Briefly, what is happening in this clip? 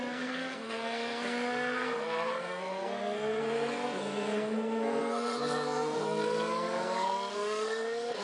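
Formula 1 cars' turbocharged V6 hybrid engines accelerating through the gears.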